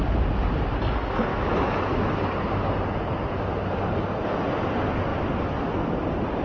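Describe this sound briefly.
Ocean waves and surf washing steadily.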